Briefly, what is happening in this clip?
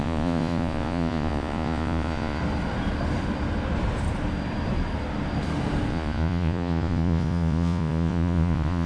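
MBTA Green Line Type 7 light-rail train running past at a street-level stop over a steady low rumble, its motor whine rising as it gathers speed.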